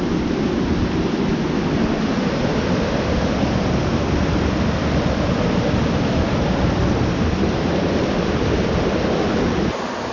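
Water rushing through a concrete dam spillway, a steady dense rush mixed with wind buffeting the microphone. About nine and a half seconds in, the sound drops abruptly to a quieter, thinner rush.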